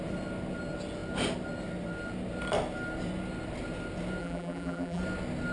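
A high steady beep that keeps switching on and off over a low hum, with two sharp knocks, the louder about two and a half seconds in, of a tool on a wooden workbench.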